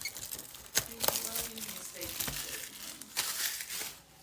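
Clear plastic shrink wrap being crinkled and torn off a trading-card box, with sharp crackles about a second in and again at about three and a half seconds. It dies down just after four seconds.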